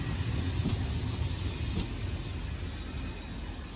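SNCB passenger train carriages rolling slowly past with a steady low rumble from the wheels on the rails, and two sharp knocks about a second apart as wheels pass over rail joints. A faint high squeal, likely from the brakes, comes in near the end as the train slows.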